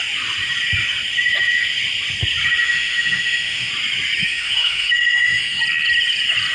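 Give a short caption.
Night insect chorus of crickets and similar insects: several overlapping high-pitched pulsing trills that go on steadily.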